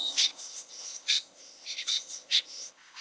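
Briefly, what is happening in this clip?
Snipe calling.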